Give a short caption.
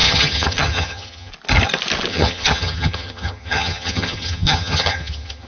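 Steel pickaxe striking hard, rocky ground.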